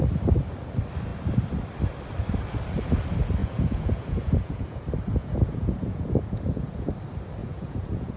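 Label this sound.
wind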